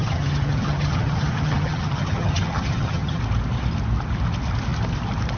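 German Shepherd splashing through shallow floodwater, its paws slapping the water in short, uneven splashes over a steady low rumble.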